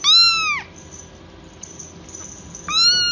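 Kitten meowing twice: two high-pitched calls, each rising then falling in pitch, about two and a half seconds apart.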